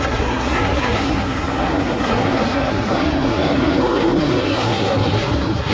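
Jet noise from a Boeing 737-800's CFM56-7B turbofan engines as the airliner passes low overhead on final approach with its gear down. The steady rush grows louder to its peak about four seconds in, then eases slightly.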